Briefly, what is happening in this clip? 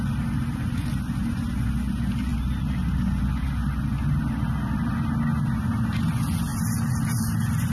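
Steady low rumble of wind buffeting the camera microphone.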